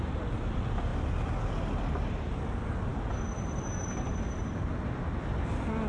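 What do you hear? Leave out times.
Busy city road traffic going by.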